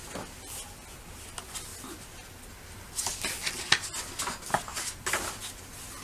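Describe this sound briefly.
Paper pages of a picture book being turned by hand.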